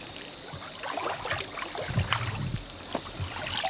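Shallow muddy water sloshing and swishing around a wader's legs and a bamboo fish-cover basket being worked in it, with scattered soft knocks and low thuds.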